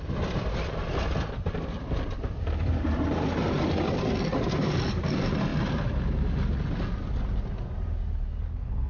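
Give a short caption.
Ford F-250 pickup with a Fisher snowplow pushing deep snow, its engine running under a constant low rumble and the blade scraping and shoving snow across the pavement. The noise swells and falls in several long surges as the truck makes its passes.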